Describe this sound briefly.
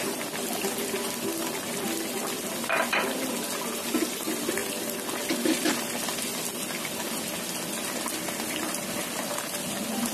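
Tempe and tofu pieces coated in yellow spice paste frying in oil with a steady sizzle.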